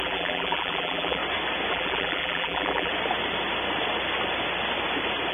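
Steady hiss with a low, even hum underneath, the noise of a wildlife nest camera's microphone, with no distinct calls or knocks.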